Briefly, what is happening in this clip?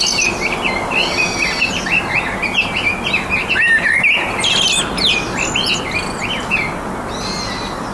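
Eurasian blackbird singing.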